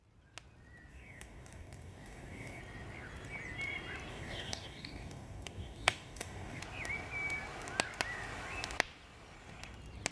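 Birds singing in woodland, with a small campfire crackling and giving scattered sharp pops.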